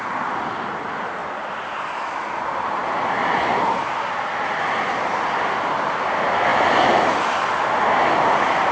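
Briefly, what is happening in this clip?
Airbus A380's four turbofan engines at low taxi thrust, heard from a distance as a steady rushing whine that swells and eases.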